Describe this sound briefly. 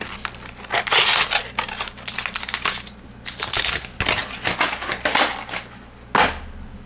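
Trading-card packaging being crinkled and torn open by hand, with the cards being handled, in irregular bursts of crinkling and a few sharp clicks.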